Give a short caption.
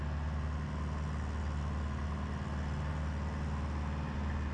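Small passenger ferry's engine running steadily under way, a loud low hum.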